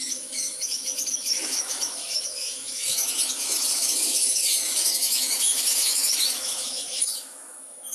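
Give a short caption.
Fischer's lovebirds chattering, many shrill, rapid chirps overlapping at once.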